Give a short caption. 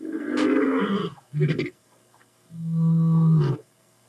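Growling and roaring vocal sounds with no words. A few short growls come first.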